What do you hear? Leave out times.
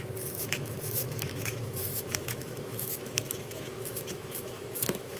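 Sharp scissors snipping through leather glued to fabric.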